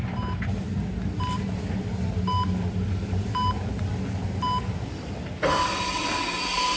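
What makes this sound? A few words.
heart monitor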